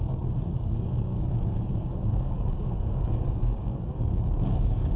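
Steady low rumble of road and engine noise inside a moving car's cabin, as picked up by a dashcam.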